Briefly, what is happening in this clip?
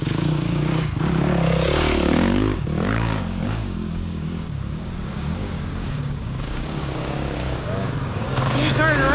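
Dirt bike engine heard from the rider's helmet camera, revving up and down as the bike is ridden along a rough trail.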